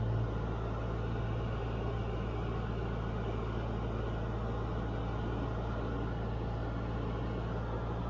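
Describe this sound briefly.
Cessna 172's piston engine and propeller droning steadily, heard inside the cockpit.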